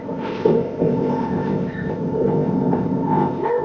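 Electric train pulling out of a station, heard from inside the passenger car: running noise of the motors and wheels slowly grows louder as it gathers speed, with a few brief whining tones.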